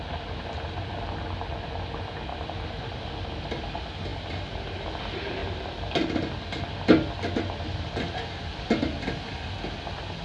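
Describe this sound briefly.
Mandazi dough frying in hot oil in an aluminium pot, a steady sizzle.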